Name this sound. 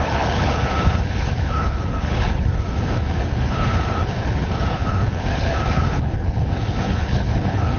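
backup alarm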